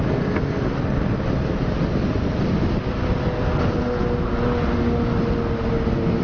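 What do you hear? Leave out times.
Yamaha MT-09's inline three-cylinder engine breathing through an aftermarket replica Akrapovic exhaust, ridden at highway speed.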